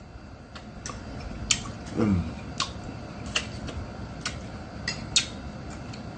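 Eating a salad with a fork from a plate: about ten scattered sharp clicks and smacks from the fork on the plate and the mouth while chewing, with a short falling hum from the eater about two seconds in.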